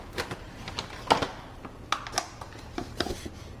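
Irregular sharp clicks and crinkles of plastic powder pouches being handled: one stand-up pouch pressed shut along its top and another opened for scooping. The loudest click comes a little over a second in.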